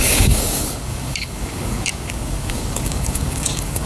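Handling noise as the putter is lifted, then a run of light clicks and ticks as a counterweight is fitted into the butt end of the putter grip.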